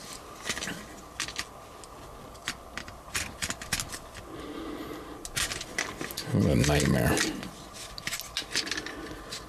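Hard plastic Transformers figure parts clicking and clattering as two Constructicon robots are handled and pressed together to connect them into Devastator. About five seconds in comes one sharper click, and a little after halfway a man's voice briefly sounds without clear words.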